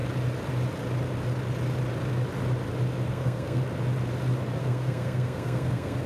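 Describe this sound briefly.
Avro Lancaster bomber's Merlin V12 engine running steadily on the ground, its propeller turning, with a deep even drone.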